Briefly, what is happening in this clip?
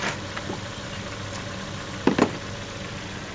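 An engine idling steadily in the background, with a few sharp clacks and knocks of tools and a plastic toolbox being handled.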